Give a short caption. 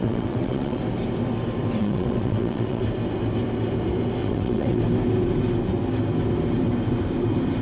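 Car engine and tyre road noise heard from inside the cabin while driving, a steady low hum with no breaks.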